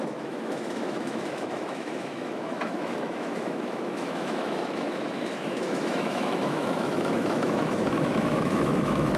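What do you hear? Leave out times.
BR Standard Class 4MT steam locomotive 76079 rolling slowly over depot track, its wheels creaking and clicking on the rails.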